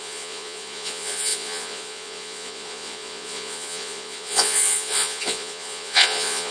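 Small clicks and taps from hobby tools and plastic model parts being handled on a workbench, the sharpest tap about six seconds in, over a faint steady hum.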